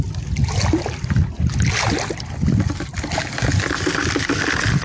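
Shallow sea water splashing and trickling as a wading fisherman moves through it and handles a hand net with his hands in the water: a run of small, irregular splashes and drips.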